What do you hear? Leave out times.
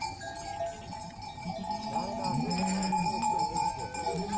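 Bells on a flock of sheep clanking and ringing continuously, with sheep bleating here and there.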